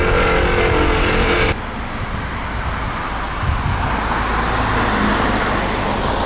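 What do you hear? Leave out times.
A car on the move.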